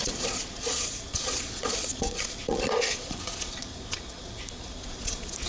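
A utensil spreading thick, freshly cooked homemade cheese paste in a glass baking dish: soft stirring and scraping with scattered clicks against the dish, most of them in the first three seconds.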